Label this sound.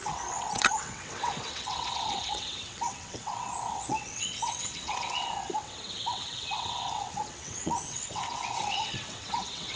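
birds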